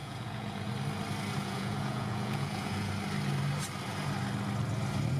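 Lifted off-road SUV's engine running at low, unsteady revs while the vehicle sits stuck in deep mud, not enough throttle to pull it out; the revs begin to climb near the end.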